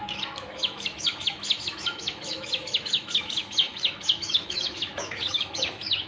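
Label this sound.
prinia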